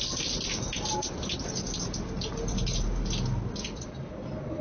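Water poured from a small hand-held pot, splashing and dripping onto the ground in quick irregular splashes that thin out and fade near the end.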